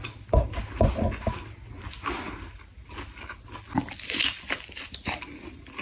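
Close-up chewing of a chicken burger: short, sharp mouth clicks, loudest about half a second and half a second in, then a fresh bite about three and a half seconds in followed by more chewing.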